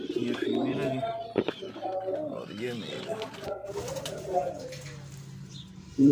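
Fantail pigeons cooing repeatedly in low, bending calls, with one sharp click about one and a half seconds in.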